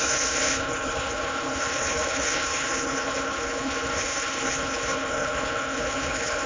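Luminess airbrush compressor running with a steady hum, and air hissing out of the airbrush close to the face. The hiss drops off noticeably about half a second in while the hum carries on.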